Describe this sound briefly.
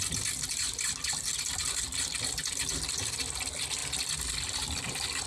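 Water running steadily from a tap into a washbasin aboard a JR 681-series train.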